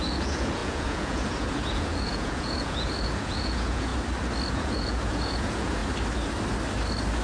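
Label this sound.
insect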